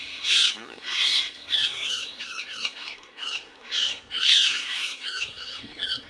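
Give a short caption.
Indian ringneck parakeet calling.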